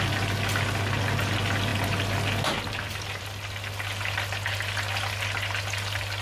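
Whole chicken deep-frying in a pot of hot oil: a steady, dense sizzling and crackling of bubbling oil over a low steady hum, with one sharp click about two and a half seconds in.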